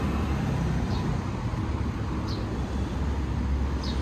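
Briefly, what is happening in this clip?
City street traffic.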